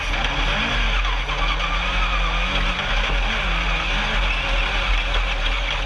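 Engine of an Alumicraft single-seat Class 10 off-road race buggy heard from on board while racing. Its pitch rises and falls again and again as the throttle comes on and off, over a steady rushing noise.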